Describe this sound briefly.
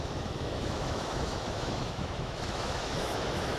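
Sea surf washing on the shore, mixed with wind rushing over the microphone: a steady noise heaviest at the low end.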